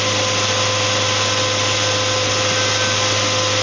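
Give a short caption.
Boat's outboard motor running steadily at speed, a constant drone mixed with the rushing water of the wake.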